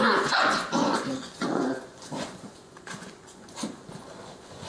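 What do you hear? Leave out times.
A mother dog and her six-week-old puppies growling and barking while play-wrestling.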